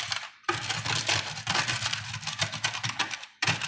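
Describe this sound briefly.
Salt rattling and grinding against the rim of a glass mug as the rim is salted, in three loud gritty bursts.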